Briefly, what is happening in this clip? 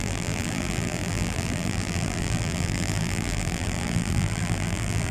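Steady low rumble of street traffic around a town square.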